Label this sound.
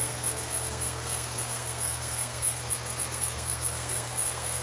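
cricket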